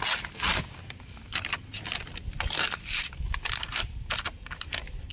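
Thin plastic sheet crinkling and crackling as scissor tips are pushed through it to make drainage holes. The crackles come irregularly, the sharpest near the start and about three seconds in.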